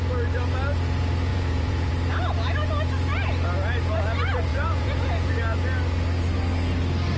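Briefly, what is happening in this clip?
Steady drone of a small single-engine propeller plane's engine heard from inside the cabin, with indistinct voices talking over it.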